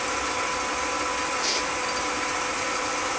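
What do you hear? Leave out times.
Axminster wood lathe running steadily with a log blank spinning on it: a steady high-pitched whine over a hiss, with a few faint clicks.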